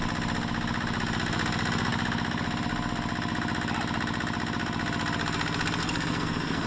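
Kubota ZT155 single-cylinder diesel engine on a two-wheel walking tractor, running steadily under load as it pulls a loaded rice trailer through mud.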